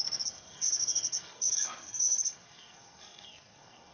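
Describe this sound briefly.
Wild birds calling at dawn: scattered sharp, quick downward chirps.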